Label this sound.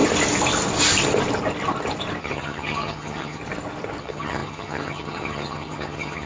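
washing machine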